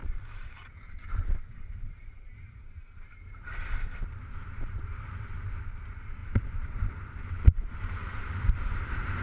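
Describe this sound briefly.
Wind buffeting a body-worn action camera's microphone during a fast ski descent. The skis hiss and scrape over the snow, rising and falling with each turn, and there are a few sharp thumps.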